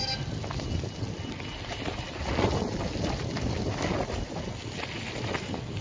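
Wet street ambience in the rain: a steady low rumble with a hiss of water, swelling louder about two seconds in and again a little later.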